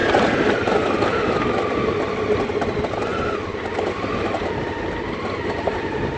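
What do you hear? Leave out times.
Honda Africa Twin adventure motorcycle running along a rough dirt track, its engine note mixed with wind and tyre noise.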